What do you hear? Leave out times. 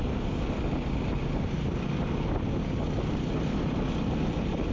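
A motor vehicle travelling along a road, its engine running under steady wind noise on the microphone.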